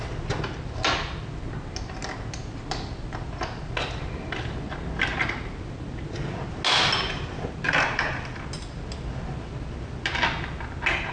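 Scattered clicks and knocks from tools and small metal parts being handled and set down, with one sharper knock about six and a half seconds in; the angle grinder is not running.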